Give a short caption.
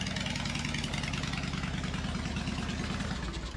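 Harley-Davidson V-twin motorcycle engine running loudly at idle.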